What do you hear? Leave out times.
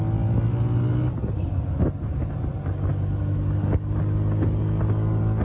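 125 cc motorcycle engine running steadily under way, its note rising slightly.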